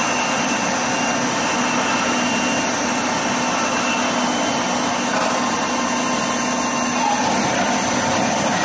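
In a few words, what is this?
machine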